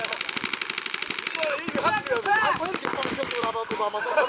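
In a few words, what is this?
paintball marker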